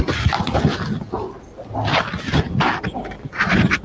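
Rustling and scraping handling noise from a clip-on microphone being fitted to clothing, in irregular bursts.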